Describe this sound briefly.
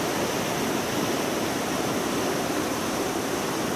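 A river rushing steadily, growing slowly a little quieter over the stretch.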